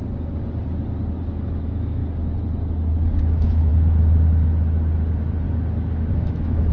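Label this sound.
road noise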